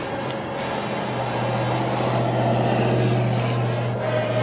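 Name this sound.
vehicle engine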